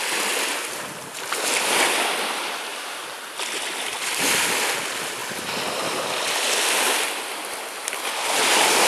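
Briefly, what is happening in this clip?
Surf on a sandy beach.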